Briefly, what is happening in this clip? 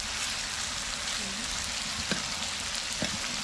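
Chicken and potato curry sizzling steadily in an iron kadai as it is stirred with a flat spatula.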